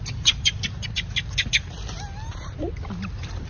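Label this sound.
macaque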